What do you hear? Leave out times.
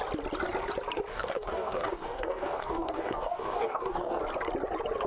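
River water flowing, heard underwater through a hydrophone: a steady, dense rush that holds level throughout.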